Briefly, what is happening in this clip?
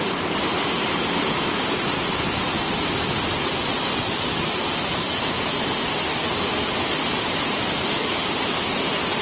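A waterfall and the rocky stream below it: a steady, unbroken rush of falling and tumbling water.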